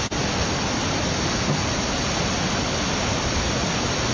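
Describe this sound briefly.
Steady rush of whitewater pouring down a steep, rocky creek rapid running high after rain.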